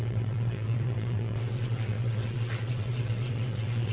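A steady, fairly loud low-pitched rumble or hum, even throughout, with no distinct strikes or clicks.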